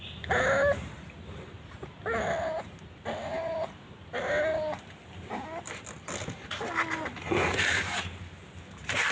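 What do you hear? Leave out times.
Newborn kittens mewing.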